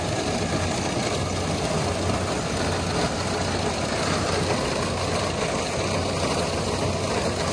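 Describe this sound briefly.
Kubota DC-70 Plus combine harvester running steadily as its corn header gathers cornstalks: a constant diesel engine drone mixed with the rattle of the header machinery.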